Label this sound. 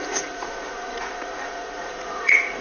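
room tone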